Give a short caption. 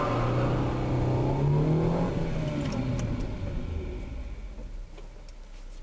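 Car engine heard from inside the cabin as the car accelerates.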